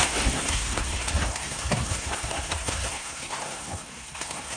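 Splashing and sloshing of steps wading through shallow water and dead marsh grass, with reeds brushing and crackling, irregular and a little louder at the start.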